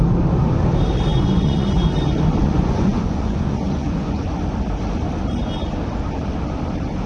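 Garaventa-built 6th-generation Hong Kong Peak Tram funicular car running along its track close by and pulling away: a steady low rumble, with a brief high-pitched squeal about a second in and again near six seconds.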